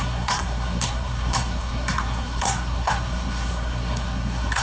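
Slightly stiff pink gloss slime pressed and kneaded by fingers, giving sharp click-like pops, about eight at irregular spacing, over a steady low hum.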